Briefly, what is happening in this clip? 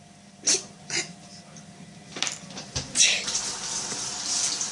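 A kitchen tap running into a metal sink.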